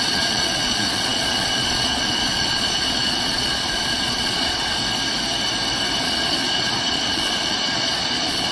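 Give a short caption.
Hankook PROTEC-9NC CNC lathe spindle winding down.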